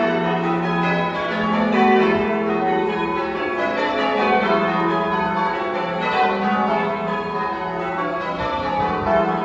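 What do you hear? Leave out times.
The tower bells of St Mary de Castro church being rung in changes: a continuous rolling sequence of bells struck one after another, their tones overlapping, with no pause.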